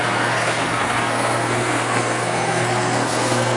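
Diesel engines of old big-rig trucks running at low speed as the trucks roll slowly past, a steady low drone.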